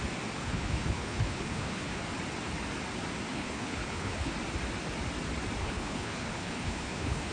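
Water pouring steadily down a curved concrete dam spillway face into the pool below, making a constant rushing noise.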